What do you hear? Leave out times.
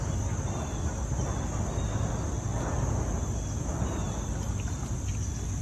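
Outdoor summer ambience: a steady, high-pitched drone of insects, over a low rumble, with a few faint soft noises now and then.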